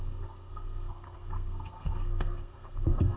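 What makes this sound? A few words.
computer keyboard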